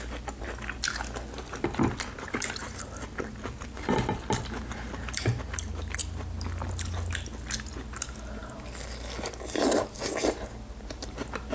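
Close-up eating sounds: biting into and chewing sauce-covered corn on the cob, with many small wet mouth clicks and a few louder bites scattered through.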